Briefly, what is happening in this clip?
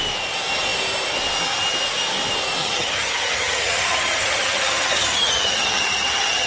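Power drywall sander running on dried joint compound, hooked up to a Ridgid shop-vac, the pad rubbing over the wall.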